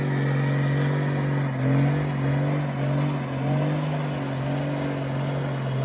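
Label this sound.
diesel pickup truck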